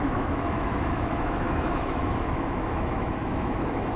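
Steady noise of heavy interstate traffic: a continuous stream of cars passing on the highway, tyres on the road and engines blending together.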